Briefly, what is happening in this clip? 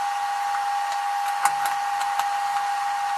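A steady high whine with light clicks and taps scattered through it, from small plastic and metal parts of a drone frame being handled and unscrewed.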